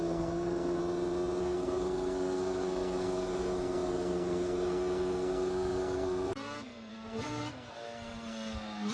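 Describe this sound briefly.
Yamaha Banshee two-stroke twin-cylinder quad engines running hard across sand, a steady high-revving drone that jumps to a new pitch at a few points.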